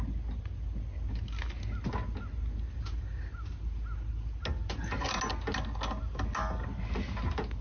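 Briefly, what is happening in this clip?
Hand ratchet clicking in short runs as it tightens the crankshaft bolt of a Predator 212 engine, with the piston held against compression by rope packed into the spark plug hole.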